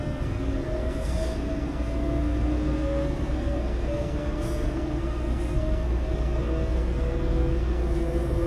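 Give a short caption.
Electric train running on the line.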